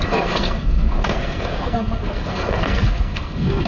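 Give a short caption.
Footsteps splashing and sloshing through shallow water, in irregular strokes.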